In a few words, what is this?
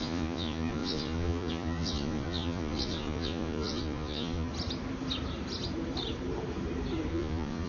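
pigeon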